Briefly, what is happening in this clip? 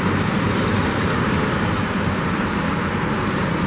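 Steady road traffic and engine noise around a construction site.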